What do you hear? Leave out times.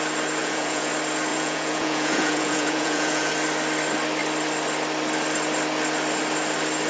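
Wood lathe running steadily while a turning gouge cuts into a spinning oak blank, shaping it round: a constant motor hum under continuous cutting noise.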